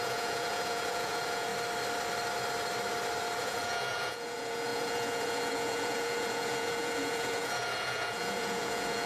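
Metal lathe running with a lathe tool turning down a steel bar: a steady machine whine over a hiss of cutting. The whine shifts a little about halfway through. The run is played at three times speed.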